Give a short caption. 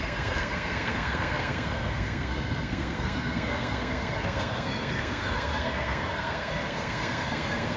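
Container wagons of a Pacific National intermodal freight train rolling past at speed: a loud, steady noise of steel wheels running on the rails.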